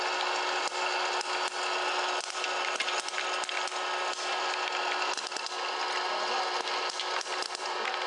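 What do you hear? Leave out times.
Hot-air popcorn popper running: its blower fan hisses steadily with a motor hum while kernels pop in quick, irregular cracks as the popcorn is blown out into the bowl.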